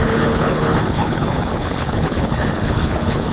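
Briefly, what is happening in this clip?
Small Honda motorcycle's engine running steadily while riding along, with wind rushing over the microphone.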